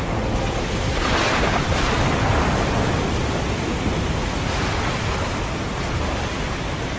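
Heavy thunderstorm ambience of pouring rain: a dense, steady rush that swells between about one and a half and two and a half seconds in and cuts off abruptly near the end.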